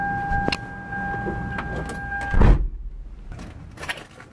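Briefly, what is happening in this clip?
Toyota Celica's door-open warning buzzer sounding one steady tone while keys jangle, with scattered clicks and knocks.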